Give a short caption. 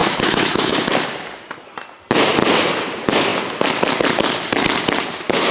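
Aerial fireworks going off in a rapid series.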